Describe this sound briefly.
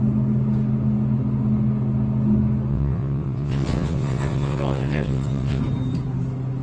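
Otis traction elevator car riding down: a steady low hum.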